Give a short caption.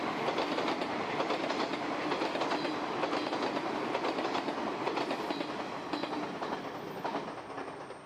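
JR West 381-series Yakumo limited express electric train approaching and passing close by: a growing rumble.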